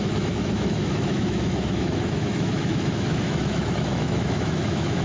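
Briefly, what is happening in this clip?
Four Wright R-1820 Cyclone nine-cylinder radial engines of a Boeing B-17G Flying Fortress running steadily, propellers turning, as the bomber taxis.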